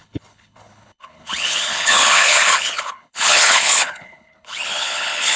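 A power tool runs in three bursts: a long one starting about a second in, a short one, then another long one, each with a sweeping rise and fall in pitch.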